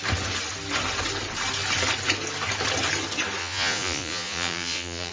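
Tap water running into a plastic bowl in a stainless-steel sink while hands swish and rinse sweet potato leaves, with steady splashing and sloshing.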